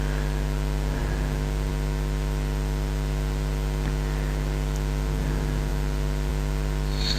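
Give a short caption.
Steady electrical mains hum picked up by the recording: a low, even buzz with many evenly spaced overtones, unchanging throughout.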